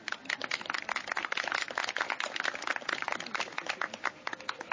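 Crowd of spectators applauding: scattered hand claps that thicken into steady applause, then thin out near the end.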